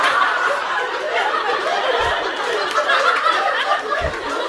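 A live comedy-club audience laughing loudly and continuously in response to a punchline, many voices overlapping.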